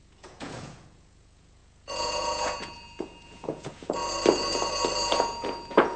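An old desk telephone's electric bell rings twice: a short ring about two seconds in and a longer one about four seconds in, each fading away after. It is an incoming call.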